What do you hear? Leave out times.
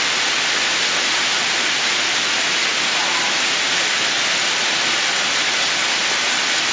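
Steady, even hiss of high-speed bobbin-winding machines running, filling spools with cotton string for visco fuse spinning.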